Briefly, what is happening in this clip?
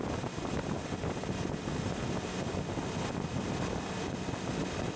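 Suzuki V-Strom motorcycle running steadily at road speed, its engine hum buried in heavy wind noise buffeting the bike-mounted camera's microphone.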